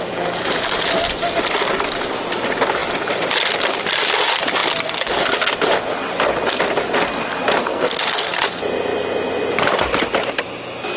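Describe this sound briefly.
A Sharp Twin Energy vacuum cleaner being broken apart.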